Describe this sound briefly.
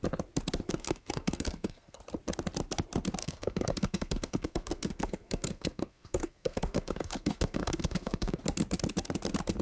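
Typing on a computer keyboard.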